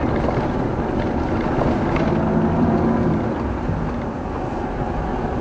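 Car driving along a road, heard from inside the cabin: steady engine and road noise with a few small knocks.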